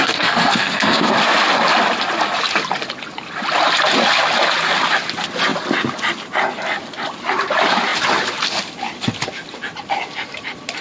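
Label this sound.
dog splashing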